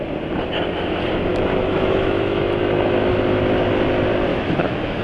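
Yamaha scooter engine running under way and speeding up gently, its note rising slightly, with wind on the microphone. The engine oil is dosed with 100 ml of corn cooking oil as an additive, and the rider still finds the engine somewhat rough at low rpm.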